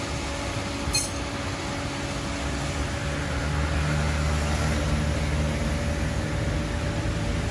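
Dump truck's diesel engine running under load as its hydraulic hoist raises the bed to dump sand. The low hum grows louder about two and a half seconds in and eases off near the end.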